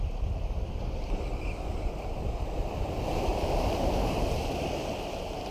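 Ocean surf washing against lava rocks, with wind buffeting the microphone. A wave surges louder about three seconds in and eases off after about five.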